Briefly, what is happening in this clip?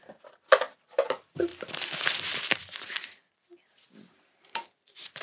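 Paper wrappers of adhesive fabric bandages crinkling and being torn open in gloved hands, in irregular spells of rustling and crackling with short gaps between.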